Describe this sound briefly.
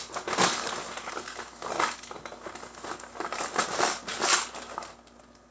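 Bags being handled and rummaged through: fabric rustling and crinkling in fits and starts.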